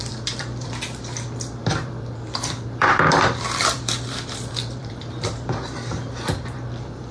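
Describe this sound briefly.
Chef's knife cutting up whole raw chickens on a wooden cutting board: irregular sharp knocks as the blade goes through the joints and strikes the board, with smaller scrapes and clicks between. Three knocks stand out, well apart.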